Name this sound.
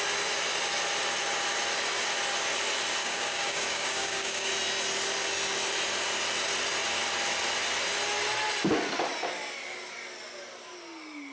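track saw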